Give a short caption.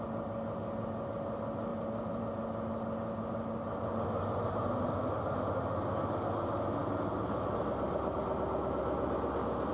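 British Rail Class 43 HST diesel power car pulling away.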